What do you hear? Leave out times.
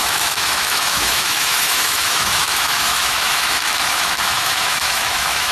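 Potatoes, French beans and onions sizzling in hot oil in a nonstick pan while a silicone spatula stirs them.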